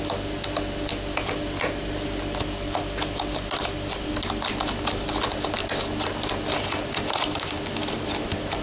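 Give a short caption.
Keys on the numeric keypad of a black HP computer keyboard pressed one at a time close to the microphone.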